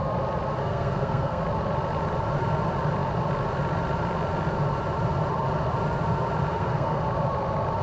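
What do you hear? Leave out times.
Electric motor and three-blade 9x6 propeller of a SkyWalker RC plane in flight: a Turnigy Aerodrive SK3 35/36 1400kv brushless motor. It gives a steady whine with several held tones, heard through the onboard camera's microphone over a heavy rumble of wind.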